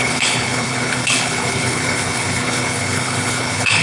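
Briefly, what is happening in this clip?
Wooden rolling pin clicking and knocking against a marble countertop while a ball of dough is rolled out: about seven short sharp taps.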